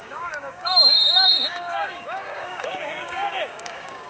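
A referee's whistle blows once, a steady shrill note lasting just under a second, about a second in. Many voices of spectators and players shout and call over one another around it.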